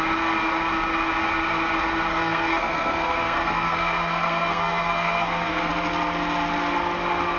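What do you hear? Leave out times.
Mazda 13B rotary race engine heard from inside the cockpit, accelerating hard: its pitch climbs and dips through several quick upshifts.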